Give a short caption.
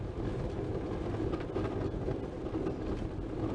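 Steady rushing wind and low rumble picked up by a camera inside the clear fairing of a pedal-powered aircraft as it moves fast along the runway.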